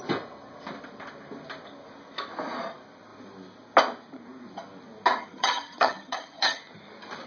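A metal table knife spreading honey on a slice of bread, with soft scraping and sharp clicks of the knife. The loudest click comes about three and a half seconds in, and a quick run of five or so follows near the end.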